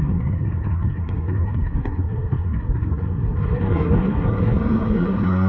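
Yamaha 30 outboard motor running as the boat moves across the water. Its sound is rough and rattly at first, then settles into a steady pitched tone about three and a half seconds in.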